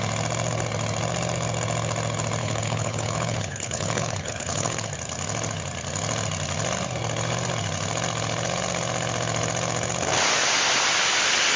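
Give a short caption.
Drag car's engine idling with an uneven, loping beat.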